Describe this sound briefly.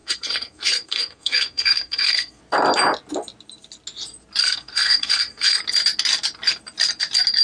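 Metal handle tubes and stored tools of a Zune Lotoo ZS-2 folding camping shovel being handled and fitted together: two runs of rapid scraping clicks with a faint high ring, broken by louder rubs.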